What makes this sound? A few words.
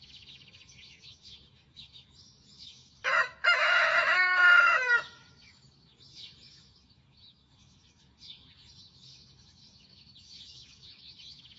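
rooster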